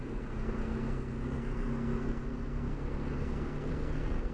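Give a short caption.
Motorcycle engine running steadily as the bike is ridden along a road, with wind and road noise on the handlebar-mounted camera.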